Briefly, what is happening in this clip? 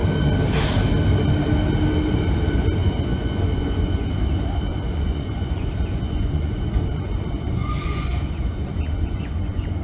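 Siemens Nexas electric suburban train rolling past and away along a curve. Its wheels squeal steadily in several high ringing tones over the rumble of the cars, and the sound fades as it draws off.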